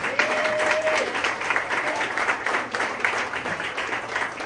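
Audience clapping and applauding in a small bar, one voice briefly calling out near the start, the applause thinning toward the end.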